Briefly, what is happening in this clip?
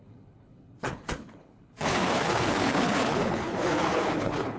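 Two sharp cracks.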